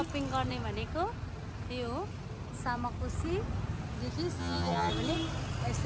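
People's voices in short stretches of talk over a steady rumble of street traffic.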